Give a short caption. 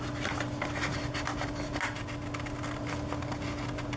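A sheet of origami paper being folded and creased by hand: scattered crisp clicks and rustles of paper, a few sharper snaps among them, over a steady low hum.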